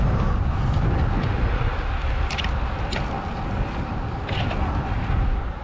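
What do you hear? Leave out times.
Wind buffeting the microphone of a camera on a moving bicycle, a steady low rumble with road noise, and a few sharp clicks scattered through.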